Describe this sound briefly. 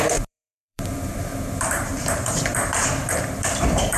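Table tennis rally: the ball clicking in quick succession off the rackets and the table.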